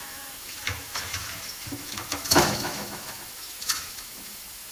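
Scattered clicks and knocks, with one louder thump about two and a half seconds in. These are made as the speaker steps away from a lectern microphone.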